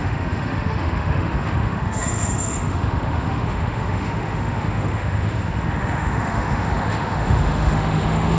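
Light city road traffic: a steady rush of passing cars' tyres and engines. About three-quarters of the way in, a vehicle's low engine hum rises close by and holds until near the end.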